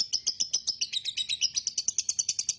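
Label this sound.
lovebird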